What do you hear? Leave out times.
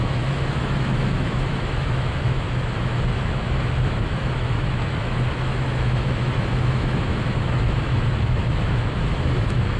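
Steady wind rushing over the camera microphone in flight under a tandem paraglider, a constant noisy roar with a low rumble.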